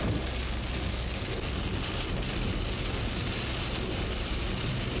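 Heavy rain drumming on a car's windshield and roof during a thunderstorm, heard from inside the moving car as a loud, steady hiss with a low rumble underneath.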